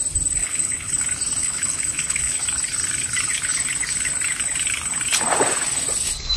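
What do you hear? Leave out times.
Topwater lure being retrieved across the water, sputtering and splashing at the surface.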